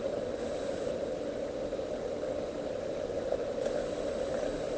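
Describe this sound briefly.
Steady low droning hum with a thin, constant high whine, typical of nest-cam audio.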